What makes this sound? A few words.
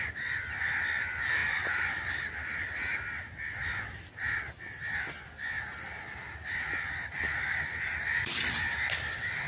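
crows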